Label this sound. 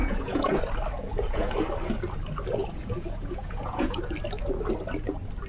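sea waves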